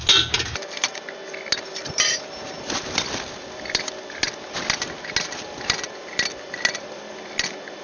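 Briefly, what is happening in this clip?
A metal tool tapping on a stainless steel stockpot: two sharp taps early.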